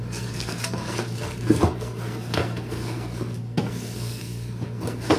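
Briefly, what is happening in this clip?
Plastic bubble-wrap packaging and a cardboard box rustling as they are handled, with a few light knocks of items set in the box and the lid being closed.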